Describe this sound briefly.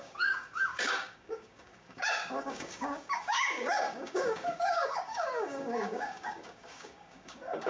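A litter of five-week-old Brittany puppies whining and yelping almost without pause, in short calls that slide down in pitch.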